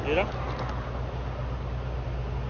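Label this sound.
road traffic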